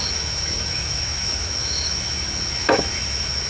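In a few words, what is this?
chopping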